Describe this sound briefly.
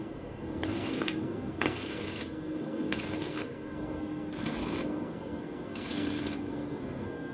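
Electric arc welding on a steel motorcycle frame.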